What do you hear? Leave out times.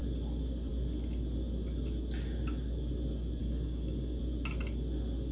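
Scattered faint clicks and taps of a floppy disk drive being picked up, turned over and handled, over a steady low hum and a faint high whine.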